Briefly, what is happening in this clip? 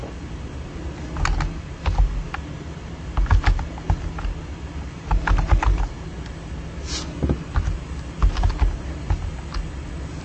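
Typing on a computer keyboard: short runs of keystroke clicks with brief pauses between them.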